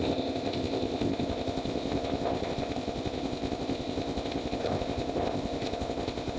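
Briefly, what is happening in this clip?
Motorcycle engine running while descending a rough, rocky dirt track, heard through a helmet-mounted microphone with wind noise.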